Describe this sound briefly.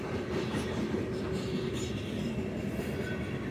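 Freight cars of a long BNSF manifest train rolling past: a steady rumble of steel wheels on the rails with repeated clicks as wheels cross rail joints.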